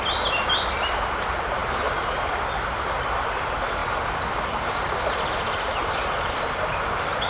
altenberg, märchenwaldweg: eifgenbach - the city, the country & me: eifgen creek
the city, the country & me: may 6, 2011
Odenthal, Germany, 6 May 2011, 17:16